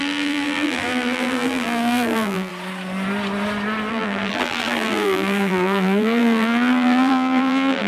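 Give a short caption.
Toyota Corolla AE86 rally car's 2-litre engine revving hard as the car is driven flat out. The pitch climbs through each gear, drops at the shifts, and swoops down and back up at the lifts and braking.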